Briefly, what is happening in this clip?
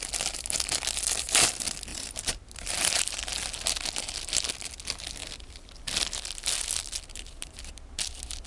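Clear plastic bread wrapper being torn open and crinkled by hand.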